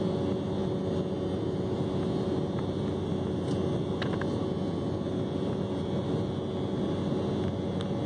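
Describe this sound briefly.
Steady cabin drone of a jet airliner in its climb after takeoff: turbofan engine and airflow noise with a steady hum of several tones.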